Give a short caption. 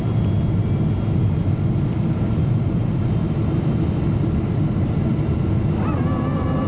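Cabin noise inside a Boeing 777-200ER airliner in descent: a steady, dense rumble of engine and airflow.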